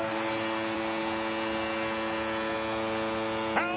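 Arena goal horn blaring a steady, many-toned blast after a Seattle Kraken home goal, over a cheering crowd.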